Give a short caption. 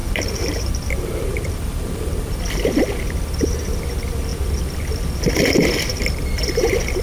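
A hooked fish thrashing and splashing at the water's surface as it is played in toward a landing net, with several splashes.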